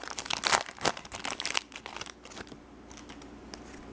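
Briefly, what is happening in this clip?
Plastic wrapper of a baseball trading-card pack crinkling as it is torn open by hand.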